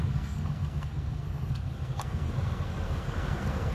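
A motor vehicle's engine running nearby: a steady low rumble, with a few faint clicks in the first half.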